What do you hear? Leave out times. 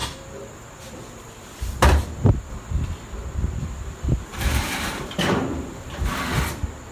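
A power driver runs in short bursts, backing out the Phillips screws of a Yamaha 125ZR clutch cover.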